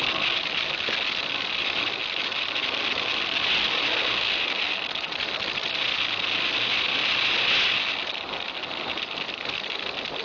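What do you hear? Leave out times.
Suzuki DR650's big single-cylinder engine pulling the bike along a dirt road, under a loud rush of wind and road noise.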